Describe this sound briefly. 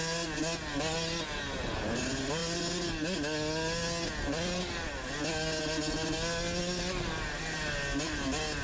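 Kawasaki dirt bike engine heard from on the bike, revving up in rising sweeps and dropping back again and again as the rider accelerates, shifts and rolls off the throttle for the turns.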